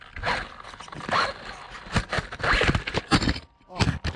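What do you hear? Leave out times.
RC buggy's tyres and plastic body scraping and knocking against stone as it climbs a wall and tips onto its roof: a busy run of knocks and scrapes.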